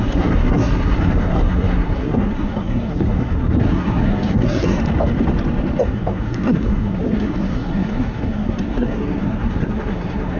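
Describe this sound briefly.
Steady rumbling noise of a small boat out on the sea, with scattered knocks and clicks.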